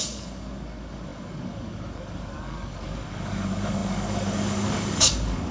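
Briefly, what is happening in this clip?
Hino box truck's diesel engine running, growing louder as it approaches and passes close by.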